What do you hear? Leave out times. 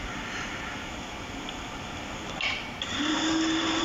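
Kenwood KX-74R cassette deck's transport mechanism clicking as its play buttons are pressed.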